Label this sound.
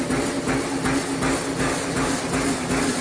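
punch press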